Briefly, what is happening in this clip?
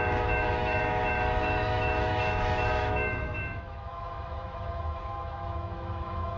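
Diesel freight locomotive's air horn sounding at a grade crossing.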